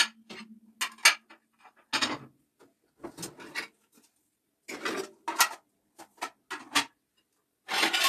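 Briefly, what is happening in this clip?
Plates, bowls and cutlery clinking and knocking against each other and against the dishwasher's wire racks as the dishwasher is unloaded, in a long run of short sharp clatters. A low steady hum comes and goes underneath.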